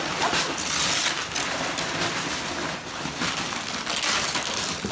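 Christmas wrapping paper being torn and crumpled off a large gift box, in a few noisy rips and rustles, the loudest a little past four seconds in.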